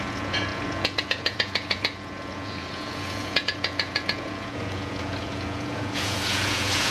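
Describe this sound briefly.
Wok cooking in a restaurant kitchen: three short runs of quick metal clicks from a ladle against the wok or bowls.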